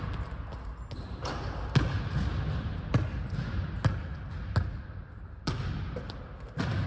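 Basketballs bouncing on a hardwood gym floor, about seven sharp bounces at uneven spacing, each echoing briefly in the large hall over a steady background noise.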